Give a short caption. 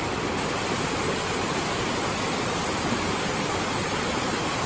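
Steady rushing of water over a small rocky cascade, in a run of short outdoor clips whose background noise shifts at each cut and grows a little louder in the final stretch.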